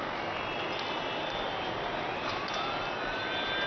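A steady rumbling roar fills the street, with a siren wailing over it, its pitch sliding down and then rising again from about halfway through. A few short sharp clicks cut through.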